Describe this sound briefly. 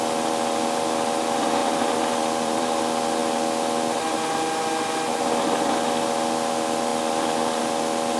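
Light helicopter in cruise flight, heard from the cabin.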